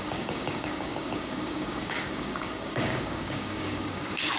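Food cooking in an electric hot pot with a grill plate: a steady sizzle with many small crackling pops. A few light knocks from seasoning containers being handled come about two, three and four and a half seconds in.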